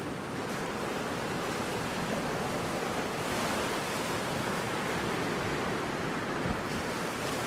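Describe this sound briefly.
Lake Superior waves rolling in and breaking over a flat rock shoreline.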